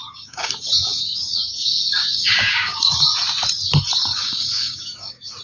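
Kittens tussling in play, with scuffling and rustling and one sharp knock about three and a half seconds in; birds chirp in the background.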